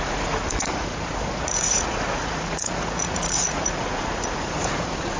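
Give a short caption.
Fishing reel being wound in against a hooked fish.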